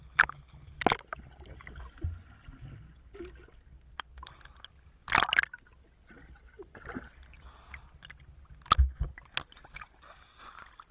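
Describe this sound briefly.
A young child swimming dog-paddle with big arm strokes, heard at the waterline: water gurgling and sloshing over a low rumble, broken by irregular sharp splashes of the arms hitting the water.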